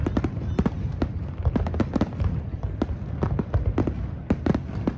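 Aerial fireworks display: a rapid, irregular barrage of shell bursts, several bangs a second over a continuous low rumble.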